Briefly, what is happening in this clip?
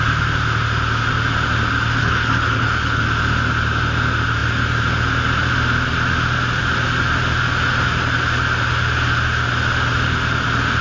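Piper PA-25 Pawnee's piston engine and propeller running steadily in flight, heard from inside the cockpit.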